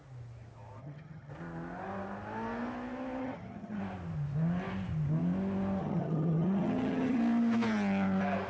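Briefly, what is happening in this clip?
Rally car engine on a gravel stage, revving hard with its pitch climbing and dropping repeatedly as the driver accelerates and lifts.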